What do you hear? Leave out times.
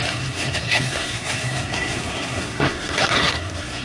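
Close-up eating sounds: chewing and crunching of salad and crispy bits, with crinkling of food packaging and a few sharp clicks.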